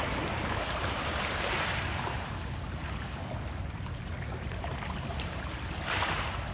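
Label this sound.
waves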